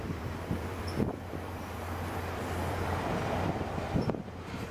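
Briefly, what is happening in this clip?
Stainless-steel passenger cars of VIA Rail's The Canadian rolling past at speed: a steady rumble of wheels on the rails with repeated clacks of the wheels.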